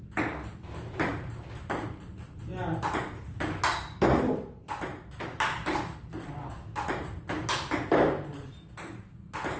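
Table tennis rally practice: a celluloid-type ping-pong ball clicking sharply against the bat and the table in a steady run of forehand strokes, about two clicks a second.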